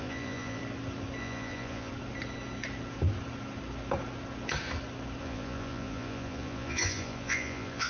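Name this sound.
appliance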